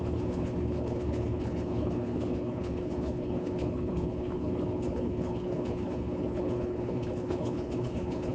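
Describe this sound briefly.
A steady low hum made of several fixed tones that do not change in pitch or level, with faint scattered ticks and clicks over it.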